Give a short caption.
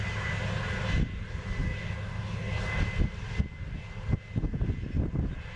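Case IH 8010 combine harvester running under load while harvesting barley.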